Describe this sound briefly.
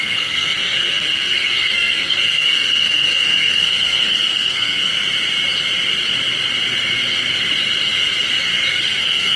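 Steady high-pitched shrill of insects in summer forest, holding one even pitch throughout, with faint short chirps scattered above it.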